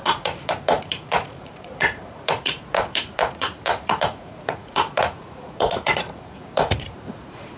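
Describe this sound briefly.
A child drumming.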